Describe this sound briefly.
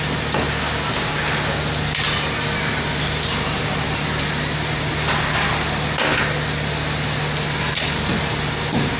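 A rotary cam changeover switch and its wires being handled: a few scattered sharp clicks and taps.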